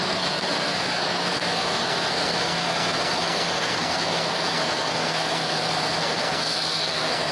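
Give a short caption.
2002 Chevrolet Trailblazer's 4.2-litre inline-six engine idling steadily, heard close up over the open engine bay.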